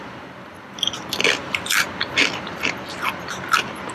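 Crispy cauliflower snack being bitten and chewed close to the microphone: a faint, irregular run of sharp crunches that starts about a second in.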